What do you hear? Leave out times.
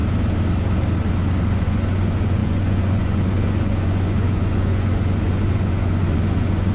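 Robinson R22 helicopter in cruise, heard from inside the cabin.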